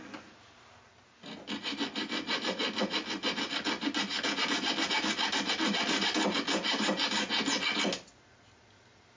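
Jeweler's saw with a fine blade cutting through a strip of metal ring-shank stock in quick, even back-and-forth strokes. The sawing starts about a second in and stops suddenly about eight seconds in, as the piece is cut to length.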